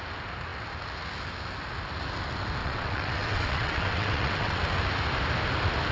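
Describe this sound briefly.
RS-25 liquid-hydrogen/liquid-oxygen rocket engine igniting in a static test firing.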